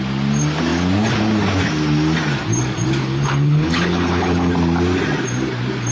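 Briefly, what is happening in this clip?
Suzuki Jimny JB23's 660 cc turbocharged three-cylinder engine, with automatic transmission, revving up and down under load as it crawls over creek-bed boulders.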